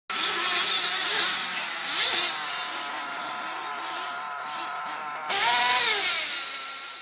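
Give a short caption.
Small nitro engines of 1/8-scale RC off-road buggies running at high revs, a steady high-pitched whine.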